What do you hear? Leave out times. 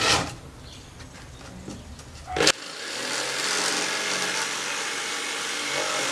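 A few short knocks.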